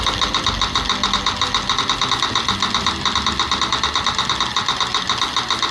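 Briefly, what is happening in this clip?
3Shape TRIOS intraoral scanner's audio feedback during a scan.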